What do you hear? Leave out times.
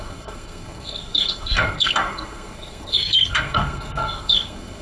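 Budgerigars chirping.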